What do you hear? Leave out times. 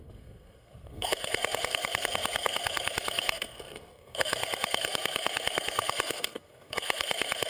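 Airsoft gun firing long full-auto bursts, a rapid even rattle of shots.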